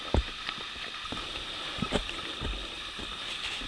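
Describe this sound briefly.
Footsteps of a hiker walking on a dirt and rock forest trail.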